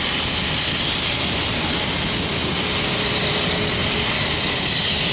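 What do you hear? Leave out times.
Jet airliner engines running at taxi power.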